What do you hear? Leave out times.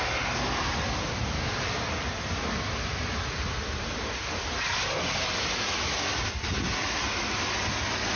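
Self-serve car wash foam brush spraying soapy foam in a steady hiss, with a low rumble underneath.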